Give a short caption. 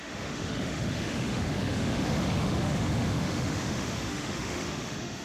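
Ocean surf breaking and washing up a pebble beach.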